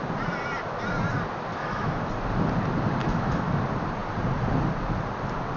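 Steady wind noise on an open course, with a bird calling harshly a few times in the first two seconds and a few sharp clicks a little later, one of them the club striking the ball off the tee.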